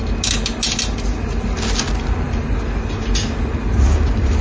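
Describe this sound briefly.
Gold-plated iron frame panels and small screws being handled: scattered light metal clicks and clinks as the joint between two panels is lined up and screwed.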